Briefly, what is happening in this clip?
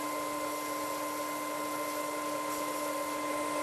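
Belt grinder running, with the wooden handle scales of a cleaver being ground against the sanding belt.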